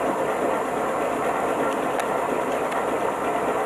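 Off-road 4x4 engine running steadily at low speed on a rough trail, with a single sharp knock a little over two seconds in.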